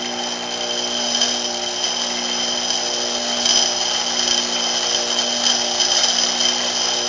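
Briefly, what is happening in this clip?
Bench grinder running with a steady hum.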